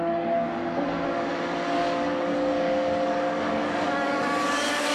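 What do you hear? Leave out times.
Racing car engines on track at high revs, their pitch rising and falling through throttle and gear changes, with more than one engine note overlapping.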